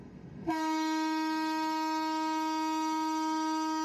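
A train horn sounding one long, steady, single note that starts abruptly a little under a second in.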